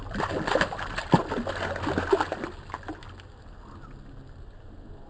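A hooked traíra thrashing in shallow water at the bank, making a quick run of splashes for about four seconds. After that it goes quieter, with only a few small splashes.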